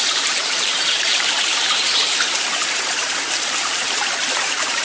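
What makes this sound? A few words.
running water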